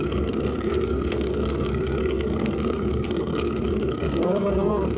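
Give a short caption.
Steady, muffled rush of wind and tyre noise picked up by a camera mounted on a mountain bike riding along a paved road, with short faint snatches of voice here and there.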